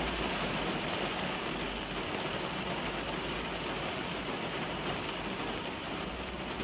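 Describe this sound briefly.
Steady rain falling on a car's roof and windshield, heard from inside the cabin as an even, dense patter.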